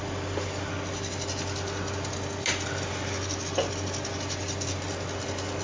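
Icing sugar being sifted through a small plastic sieve, fingers tapping it: a faint scratchy patter, with a sharp click about two and a half seconds in and another near the end. A steady low hum runs underneath.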